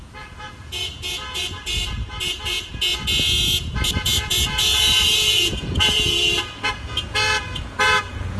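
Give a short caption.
Car horns honking over and over in short toots, with overlapping horns of different pitch.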